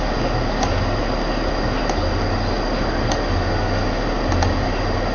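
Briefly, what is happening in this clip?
Computer mouse clicking.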